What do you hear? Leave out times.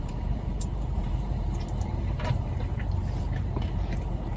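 Steady low rumble of a car, heard from inside the cabin, with a few faint clicks of chewing as a doughnut is eaten.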